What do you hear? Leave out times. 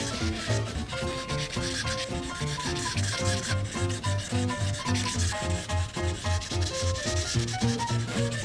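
Brush tip of a Prismacolor marker rubbing across paper in quick back-and-forth strokes, filling in a large area of colour; the scratchy rubbing goes on with only brief pauses. Under it runs a quieter pattern of low tones that change step by step.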